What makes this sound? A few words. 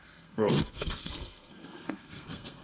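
handling noise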